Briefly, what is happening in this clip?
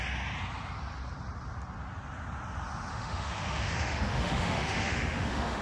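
Road traffic.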